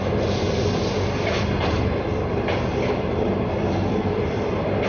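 Inside a moving train: the steady rumble of the carriage running along the track, with a few sharp clicks from the wheels.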